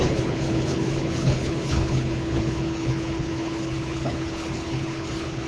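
Inside a 71-619 tram car moving along: wheel and running noise with a steady electrical hum, gradually getting quieter.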